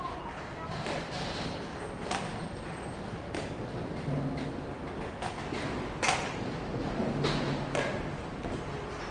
Zuoying District - Batting Cages
Batting Cages, Sony ECM-MS907, Sony Hi-MD MZ-RH1
左營區 (Zuoying), 高雄市 (Kaohsiung City), 中華民國, 25 February, 18:15